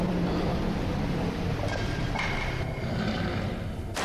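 Low, steady sci-fi ambient drone that slowly fades, with a couple of faint ticks and a brief high tone about two seconds in.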